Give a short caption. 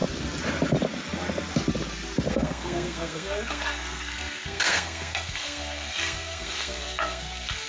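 Mushrooms, onions, sausage and bacon sizzling in a skillet, stirred with a wooden spoon that knocks and scrapes against the pan at irregular moments.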